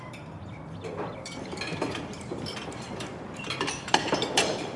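Crockery and cutlery clinking as dinner plates and bowls are gathered and cleared from a table. There are scattered clinks, with a few sharper ones near the end.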